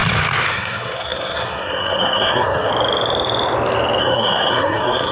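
A 30 mm Silver Rain Comet with Blue Line single-shot firework fires with one sharp bang just after the start. A chorus of frogs trills throughout: high, pulsed trills, each under a second long, following one another and overlapping.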